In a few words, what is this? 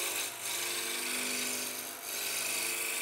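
wood lathe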